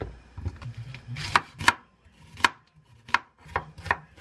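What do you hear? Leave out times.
Chef's knife slicing an onion on a wooden cutting board.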